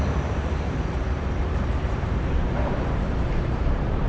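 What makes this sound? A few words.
engine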